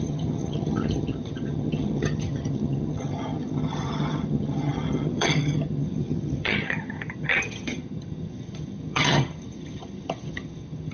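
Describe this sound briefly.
Kitchen handling sounds.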